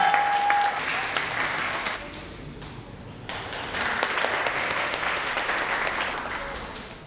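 A crowd clapping and applauding. It dies down about two seconds in, swells again, then fades out near the end.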